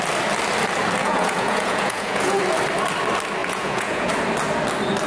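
Spectators clapping after a table tennis rally: a dense run of handclaps that thins out to scattered claps toward the end, with some voices underneath.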